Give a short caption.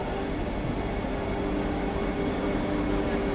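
Vande Bharat Express electric multiple unit trainset moving along the platform, its wheels and running gear growing steadily louder.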